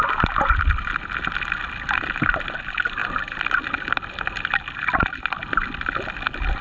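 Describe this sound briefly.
Underwater sound of shallow sea water moving around a submerged GoPro camera.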